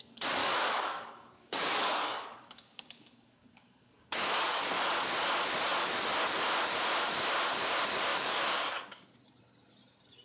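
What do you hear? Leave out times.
.22 LR Smith & Wesson M&P 22 Compact pistol firing in an indoor range.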